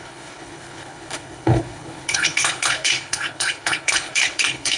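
A dull knock, then a quick run of about a dozen sharp clinks, roughly four a second: a metal spoon knocking against a small ceramic bowl to scrape tomato sauce out into the pot.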